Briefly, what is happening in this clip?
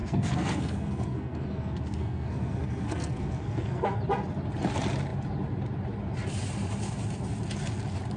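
Steady road traffic and vehicle hum, with plastic grocery bags rustling and being set down in an SUV's cargo area, giving short scattered clicks and crinkles.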